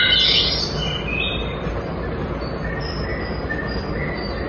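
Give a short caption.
Small birds chirping.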